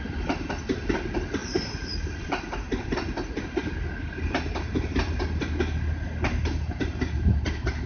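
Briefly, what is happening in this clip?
CNR CKD8H diesel-electric locomotive and its passenger coaches passing.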